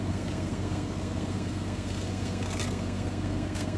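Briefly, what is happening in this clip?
Mini excavator's diesel engine running steadily as it lowers a boulder on a strap.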